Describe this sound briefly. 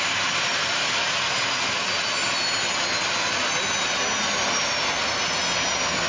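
Turbine engines of a modified pulling tractor running, a loud, steady jet-like rush with a high whine.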